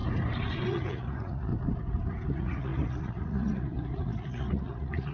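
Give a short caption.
Steady low rumble of a small fishing boat under way over choppy sea, mixed with wind and water noise.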